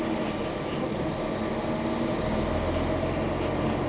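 Steady engine hum and rumble heard from inside a moving vehicle, the low rumble growing stronger about two and a half seconds in.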